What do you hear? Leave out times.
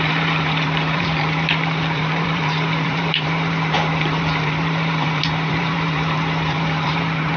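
Wheat-flour batter fritters deep-frying in hot oil.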